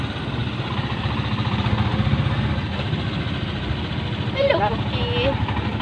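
The motorcycle engine of a tricycle (motorcycle with sidecar) running steadily while under way, heard from inside the sidecar.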